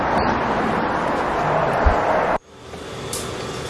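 Steady outdoor street and traffic noise, with a short low thump about two seconds in. About two and a half seconds in it cuts off suddenly, giving way to a much quieter indoor room tone.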